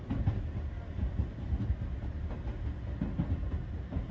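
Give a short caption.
Eizan Electric Railway train running, heard from inside the front of the car: a steady low rumble from the wheels and running gear, with a few sharp clicks along the way.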